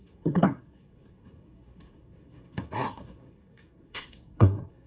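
Duct tape pulled off the roll and torn in several short rips, with a couple of dull knocks among them.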